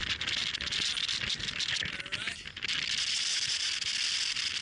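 Steady crackling hiss on a handheld camera's microphone, full of tiny clicks, cutting off sharply just after the end.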